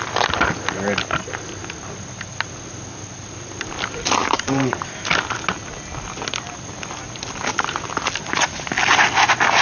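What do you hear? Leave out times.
A steady high-pitched insect drone runs throughout.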